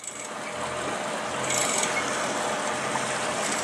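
Steady rush of water and wind past a sailing yacht under way on its motor, with a faint, steady engine hum beneath; it starts abruptly.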